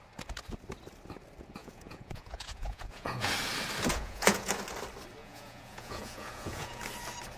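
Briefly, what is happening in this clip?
Irregular knocks and clicks.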